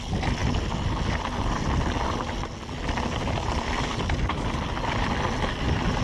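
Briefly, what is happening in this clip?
Wind rushing over the camera microphone on a fast mountain-bike descent, with the tyres rolling over the dirt trail and the bike rattling and knocking over bumps.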